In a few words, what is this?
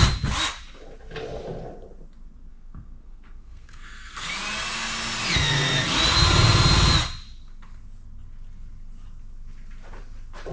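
drill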